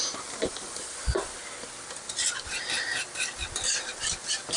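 Cream sauce being stirred in a pot, a utensil scraping and tapping against the pan in a run of quick strokes through the second half. A single knock comes about a second in.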